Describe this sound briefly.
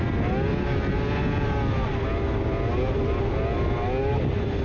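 2000 Yamaha SXR 700 snowmobile's three-cylinder two-stroke engine idling.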